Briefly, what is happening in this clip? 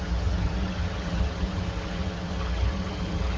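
Steady electrical mains hum with a constant hiss, the noise of a wildlife camera's outdoor microphone and its wiring.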